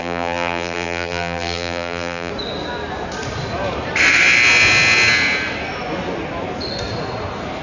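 Gym buzzer sounding once for about a second and a half, about four seconds in, as the players return to the court from a timeout huddle. A volleyball bouncing on the hardwood and brief shoe squeaks are heard around it.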